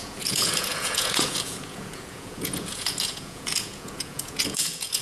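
Small metallic clicks and rustling as pliers grip and pull thick fishing line to tighten a knot on a lure's eye, with a sharper click about one and a half seconds in and the loudest one near the end.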